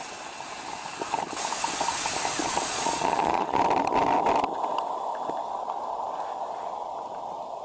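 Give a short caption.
Krups 985 coffee maker's steam-driven espresso side brewing.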